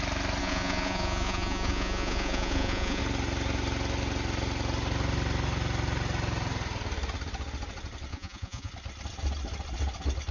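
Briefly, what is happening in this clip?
Briggs & Stratton 5.5 hp single-cylinder OHV engine running on a mix fed largely with vinegar through a GEET reactor, holding a steady speed.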